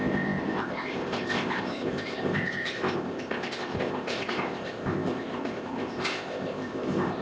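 1932 Heidrich/Haase scenic railway coaster train rolling along its track, wheels rumbling steadily with irregular clicks and clacks.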